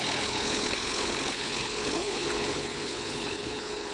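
A steady, quiet mechanical hum holding one even tone over a low outdoor background noise.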